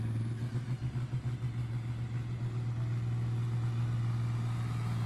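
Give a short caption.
Diesel pulling tractor under full load pulling a sled.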